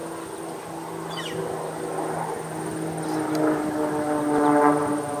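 Aerobatic propeller plane's engine droning overhead, its pitch shifting slightly as it manoeuvres and growing louder about three and a half to four and a half seconds in.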